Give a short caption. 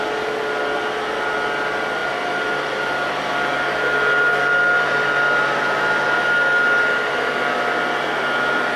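Air hover soccer disc's small electric fan running steadily as the disc floats on its cushion of air: a constant whirring hum with a high whine.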